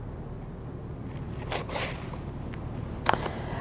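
Thin perm end papers rustling as they are handled and pulled from their small box: a soft papery rustle about two seconds in, a small click, and another short rustle near the end.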